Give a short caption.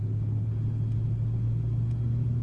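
Turboprop airliner's engine and propeller droning steadily in flight, heard from inside the passenger cabin as a low, even hum.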